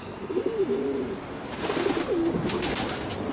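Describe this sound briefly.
Pigeons cooing, several overlapping low throaty coos.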